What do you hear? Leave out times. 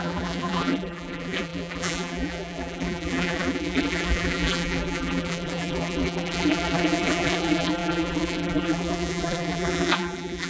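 Heavy machinery running steadily at a scrap yard, its engine pitch wavering slightly, with scattered clanks and rattles of metal.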